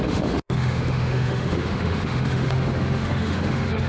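Boat motor running at a steady low speed, a continuous low hum, with wind buffeting the microphone. The sound cuts out for an instant about half a second in.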